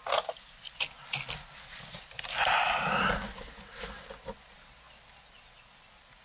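Several sharp clicks and small knocks, then about a second of rustling and a few soft ticks, from the Hatsan Jet 2 .22 air pistol being handled between shots; no shot is fired.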